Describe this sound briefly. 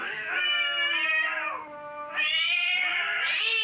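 Two domestic cats in an angry standoff, caterwauling: a string of long, drawn-out yowls that waver up and down in pitch.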